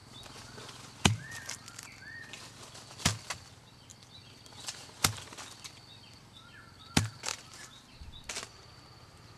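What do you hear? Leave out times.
Sapodilla fruit being snapped off a tree by hand.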